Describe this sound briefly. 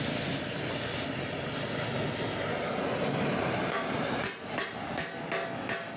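Gas torch hissing steadily while a seam on an aluminium pot is brazed with filler rod.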